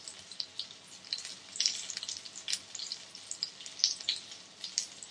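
Flour-coated mince cutlets shallow-frying in hot oil in a pan: a faint steady sizzle with many short, irregular crackles and spits.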